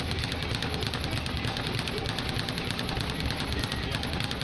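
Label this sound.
speed bag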